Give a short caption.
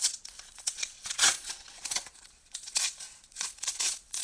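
A sheet of dry seaweed (nori) being torn and crumbled by hand.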